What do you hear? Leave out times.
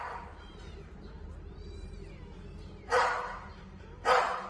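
Two kittens fighting over food, trading about a dozen sudden angry outbursts: sharp hisses and spits alternating with wavering, drawn-out yowls.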